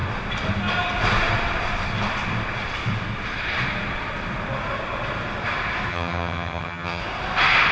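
Ice hockey rink sound: skates scraping and carving on the ice over steady arena noise, with distant voices from players and spectators.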